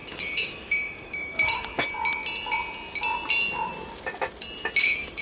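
Bells hung on the horses' necks clinking irregularly as the herd shifts about, with ringing metallic strikes.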